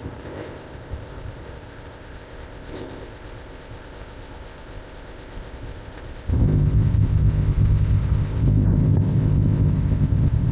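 Insects buzzing in a steady, high, fast-pulsing drone. About six and a half seconds in, a loud, low, uneven rumble joins it.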